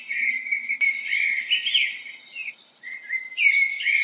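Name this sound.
blackbird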